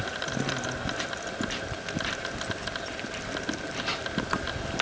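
Quarter Horse gelding loping across a soft dirt arena: a run of dull hoofbeats on the dirt, over a faint steady tone.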